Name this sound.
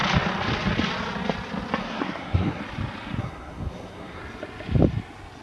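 wind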